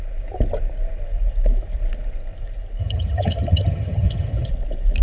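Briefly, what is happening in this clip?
Water heard from below the surface.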